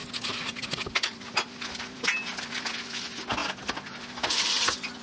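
Irregular taps and clicks of butter pieces and a rubber spatula against a stainless steel saucepan, with a short rustle of the butter's paper wrapper near the end. A steady low hum runs underneath.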